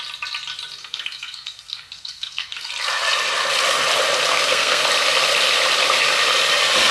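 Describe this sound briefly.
Cooked beans frying in hot oil and garlic in an aluminium pot while being stirred with a spoon, the step that seasons the beans.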